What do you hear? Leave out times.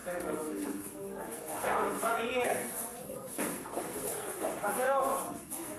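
Indistinct voices calling out and talking.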